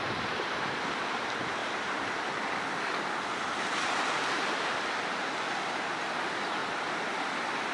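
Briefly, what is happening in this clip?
Sea surf breaking and washing up over sand and rocks, a steady rush that swells louder in a few surges, with wind rumbling on the microphone.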